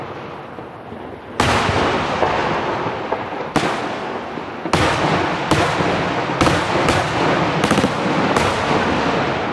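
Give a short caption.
Aerial firework shells bursting in quick succession: many sharp bangs over a continuous crackle and rumble.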